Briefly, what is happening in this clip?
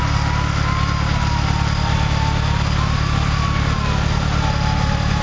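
Off-road competition 4x4's engine running steadily at low revs.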